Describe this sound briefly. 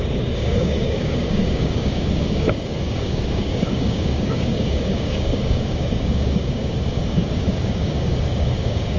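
River water rushing over a low stone weir and through rapids.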